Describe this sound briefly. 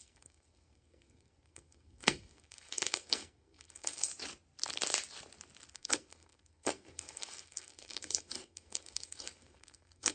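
Thick glossy slime squeezed, pressed and stretched by hand: sticky crackling and sharp pops in irregular bursts, with short quiet pauses.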